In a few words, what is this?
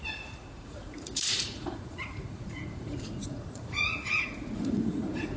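bird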